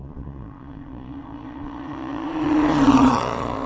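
Ford Fusion Sport's 3.5-litre V6 with both rear mufflers deleted, driving past at speed: the exhaust note grows louder to a peak about two and a half seconds in, then drops in pitch as the car goes by and moves away.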